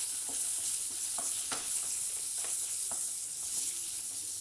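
Sliced onion, red and green capsicum and garlic sizzling in hot oil in a pan while a wooden spatula stirs them, its strokes knocking and scraping against the pan about twice a second over a steady hiss.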